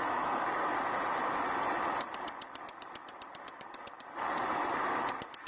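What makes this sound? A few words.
forge hammering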